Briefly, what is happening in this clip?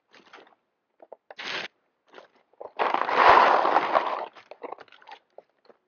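McDonald's paper takeout bags and paper-lined cardboard box being handled: paper rustling and crinkling in three long spells.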